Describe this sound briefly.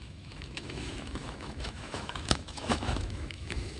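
Rustling and crinkling of leaf litter and undergrowth being handled, with a few sharp snaps.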